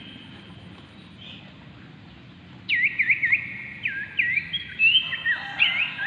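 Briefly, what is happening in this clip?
Common ioras (Aegithina tiphia) calling in short bursts of clear whistles that slide downward.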